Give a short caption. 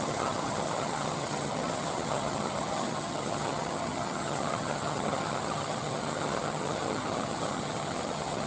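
Steady rushing noise of the Düden waterfall falling about 40 m off a sea cliff into the sea, with white water churning where it lands.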